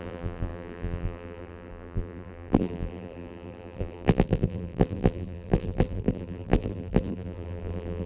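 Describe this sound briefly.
Aerial firework shells bursting in a display.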